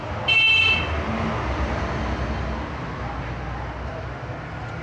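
A vehicle horn toots briefly from the street about half a second in, just after an earlier toot. Steady traffic rumble runs underneath.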